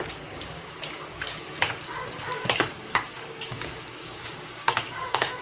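A spoon stirring creamy, mayonnaise-dressed macaroni salad in a plastic tub: wet squelching of the coated pasta with irregular clicks and scrapes of the spoon against the tub.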